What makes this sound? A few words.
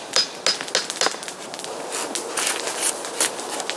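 knife carving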